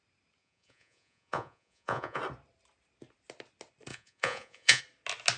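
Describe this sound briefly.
Hard plastic clacks and knocks: a clear acrylic stamp block and an ink pad being handled and set down on a tabletop.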